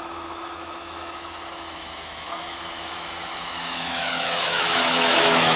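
RC Cessna 182 model plane's motor and propeller making a low, fast pass: the hum grows louder from about three and a half seconds in, peaks near five and a half seconds, and drops in pitch as the plane goes by.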